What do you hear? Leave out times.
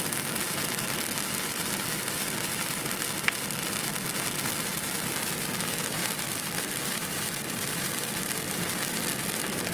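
Fluorescent pyro stick, a handheld sparkler-type firework, burning and spraying sparks with a steady high-pitched hiss and fine crackling.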